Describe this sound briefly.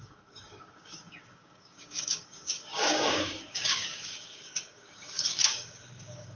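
A knife and raw ingredients being handled on a chopping board: scattered sharp clicks and taps.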